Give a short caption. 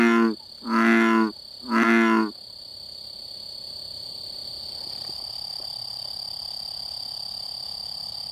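A male American bullfrog giving its breeding-season advertisement call.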